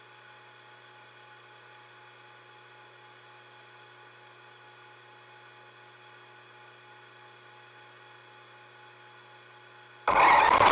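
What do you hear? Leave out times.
Motor of a remote-controlled FPV model, heard through its onboard action camera. It runs up loud in three rushing bursts.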